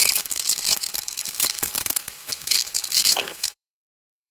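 Hands handling a 3D-printed plastic watch frame: a rapid run of small clicks, knocks and scraping rustles. The sound stops abruptly about three and a half seconds in.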